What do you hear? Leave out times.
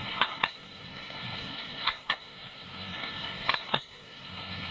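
Automatic paddu (rice appe) making machine running.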